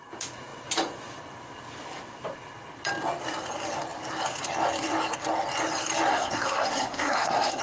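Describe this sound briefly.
A spatula stirring brown sugar and water in a ceramic-lined saucepan on a gas burner.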